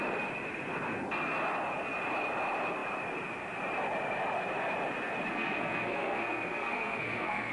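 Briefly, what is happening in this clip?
A B-52 bomber's jet engines passing low overhead.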